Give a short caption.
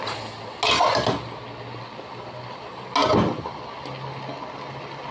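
Metal spatula stirring chicken, onion and tomato in an aluminium pot, clanking and scraping against the pot in short bursts.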